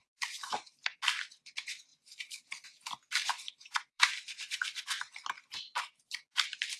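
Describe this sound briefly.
A deck of tarot cards shuffled by hand: irregular papery rustles and flicks of the cards sliding over one another.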